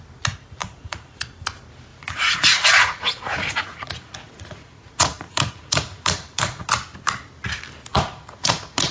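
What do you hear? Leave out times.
Fingers poking, pressing and kneading glossy slime, making a long run of sharp wet clicks and pops in irregular clusters.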